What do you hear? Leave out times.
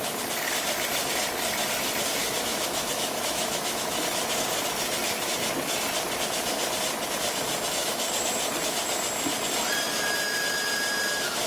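Machine spindle running steadily as a drill bit of about 0.300 inch bores into a rusted-in steel action screw, a steady whir with cutting noise.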